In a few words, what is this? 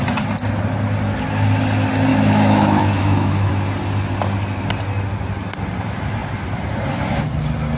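motor vehicle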